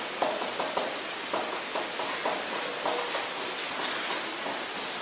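Dry-erase marker squeaking and tapping on a whiteboard as Chinese characters are written, a quick run of short separate strokes.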